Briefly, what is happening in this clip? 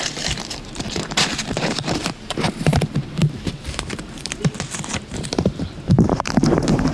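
Long fingernails and a thin white strip scratching and rubbing on a foam microphone cover, close to the microphone.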